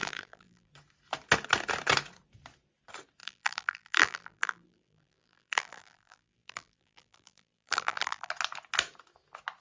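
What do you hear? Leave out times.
Kinder Joy plastic egg being handled and opened.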